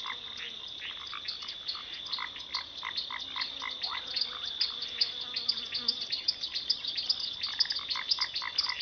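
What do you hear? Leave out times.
Swamp ambience: a chorus of frogs croaking in many short, quickly repeated calls over a steady high-pitched drone.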